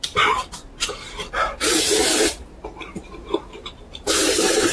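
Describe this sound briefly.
A person slurping instant noodles from a cup ramen.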